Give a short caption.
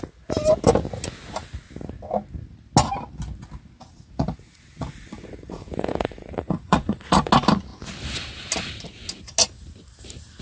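Cooking clatter of a metal spatula and bowls around a flatbread griddle: irregular knocks, clicks and short scrapes.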